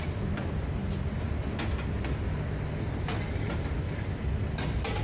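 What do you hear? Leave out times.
Steady low rumble of open-air ambience on a ship's deck, broken by four pairs of short sharp clicks.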